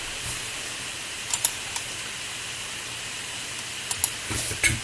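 Sparse computer keyboard and mouse clicks: a few separate clicks, with a small cluster near the end.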